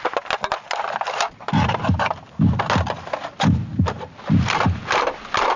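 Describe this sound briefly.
Thin sheet-metal panels of a battered old folding fire pit clanking and scraping as they are unfolded and slotted together.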